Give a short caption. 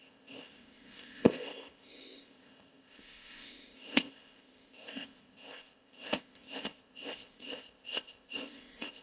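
A kitchen knife slicing through kinetic sand, with repeated soft crunching and crumbling as the blade cuts the packed sand. There are about five sharp clicks where the blade knocks the hard surface underneath.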